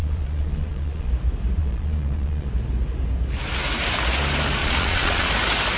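Wind buffeting a phone microphone as a heavy low rumble. About three seconds in it cuts abruptly to a steady, brighter rushing hiss over the same rumble.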